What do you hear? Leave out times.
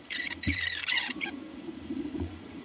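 Short scratchy rustles of hookup wire being handled and worked inside the amplifier chassis.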